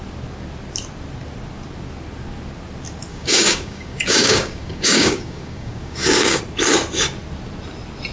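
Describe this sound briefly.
A person slurping cold soba noodles.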